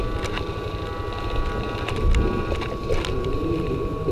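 Low rumble on the microphone, with a few faint sharp clicks about half a second, two seconds and three and a quarter seconds in, over a faint steady high whine.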